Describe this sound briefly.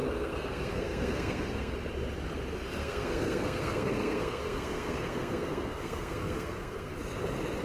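Small waves breaking and washing on the shore, with wind on the microphone.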